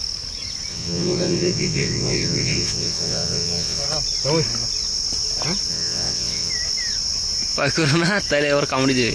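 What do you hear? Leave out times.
Insects trilling in a steady, high-pitched chorus throughout.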